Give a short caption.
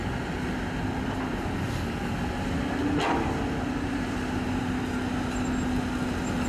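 Diesel engines of hydraulic excavators running steadily under working load.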